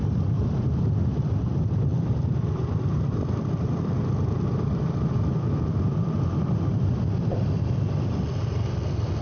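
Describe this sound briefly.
Motorcycles riding along a road: a steady engine hum with road and wind noise.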